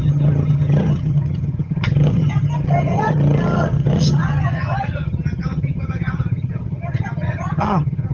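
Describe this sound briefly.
Dirt bike engine running off-screen.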